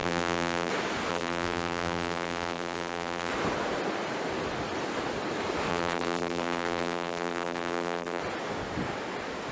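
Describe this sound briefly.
Baltic Sea surf breaking and washing over a pebble beach: a steady rushing that swells and eases, with wind buffeting the microphone in low thumps.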